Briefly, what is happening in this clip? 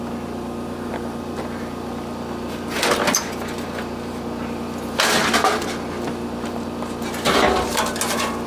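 Sheet-metal dryer parts being handled and set down: several separate short clanks and rattles of metal, over a steady machine hum.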